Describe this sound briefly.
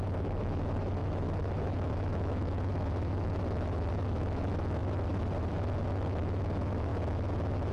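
Tecnam P92 Echo Super light aircraft's Rotax 912 four-cylinder engine and propeller running steadily: a loud, unchanging drone with a strong low hum.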